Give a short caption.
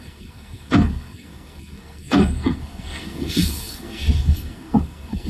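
Sharp taps made by a socked foot working inside a shoe, the kind of trick offered as a way to fake spirit knocking.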